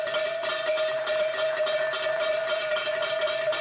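Stock exchange closing bell ringing continuously, struck rapidly on one steady pitch, signalling the close of trading.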